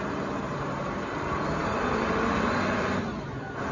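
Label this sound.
forklift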